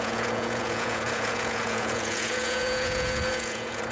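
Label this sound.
vacuum cleaner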